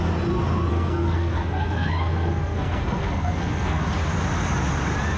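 Road traffic noise: a steady low engine drone with wavering higher tones over it, like horns or a siren.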